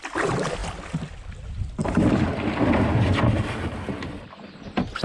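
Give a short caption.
A canoe's hull scraping and grinding over rocks and gravel as it is dragged ashore up a stony take-out path.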